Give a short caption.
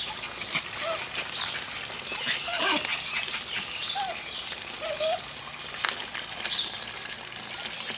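A litter of puppies giving short, high whimpers and squeaks, scattered throughout, with occasional rustling and light knocks.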